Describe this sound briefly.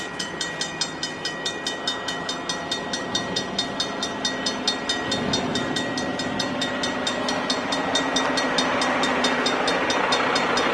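Two EMD diesel locomotives, a GP38-2W leading and an SD70M-2 behind, hauling a short freight train at track speed and approaching. The engine sound and rail noise grow steadily louder.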